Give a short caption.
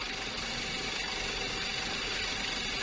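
Coast Guard MH-65 Dolphin helicopter hovering low overhead: a steady turbine whine and rotor noise mixed with the rush of rotor downwash.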